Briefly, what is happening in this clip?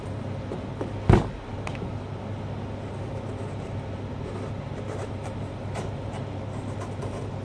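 Hand carving tool scraping and cutting into a pumpkin's rind in many short, light strokes, over a steady low hum.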